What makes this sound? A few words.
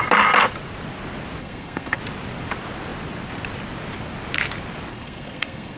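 fence insulator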